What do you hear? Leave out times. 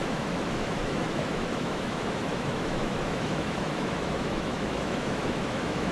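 Jungle river water rushing steadily over rocks.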